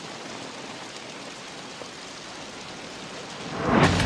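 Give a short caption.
Heavy rain falling steadily.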